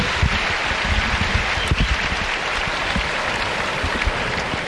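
Large arena crowd applauding, a dense steady clatter of clapping that eases slightly near the end.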